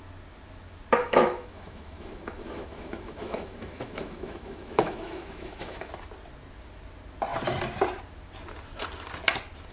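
Cardboard packaging being handled: a cardboard insert tray lifted out of a box, with scraping rubs and light knocks, the loudest about one and a half seconds in and around seven and a half seconds in.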